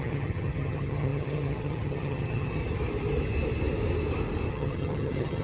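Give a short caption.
Freight train cars carrying truck trailers and containers rolling past: a steady heavy rumble of steel wheels on the rails. Wheel flanges squeal in thin, drawn-out tones that rise and fade, the sound of the wheels grinding through a tight curve.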